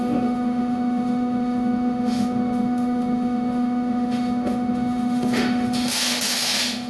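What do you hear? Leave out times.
A steady electrical hum.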